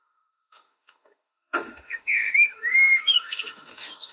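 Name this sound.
bird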